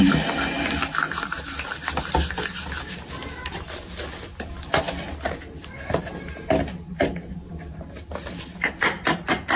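Hands rubbing and handling small objects, with a few scattered sharp knocks, then near the end a quick run of about ten sharp clicks in a little over a second.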